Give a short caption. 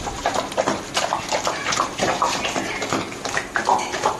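Two Doberman dogs eating rice mixed with egg from hand-held steel bowls: quick, irregular smacking and chewing sounds.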